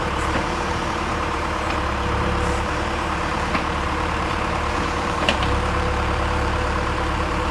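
John Deere backhoe loader's diesel engine running steadily while its hydraulic arm digs, with a couple of faint clicks.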